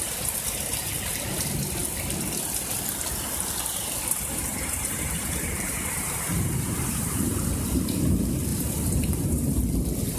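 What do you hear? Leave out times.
Heavy rain pouring down in a storm: a steady hiss of falling drops with water gushing.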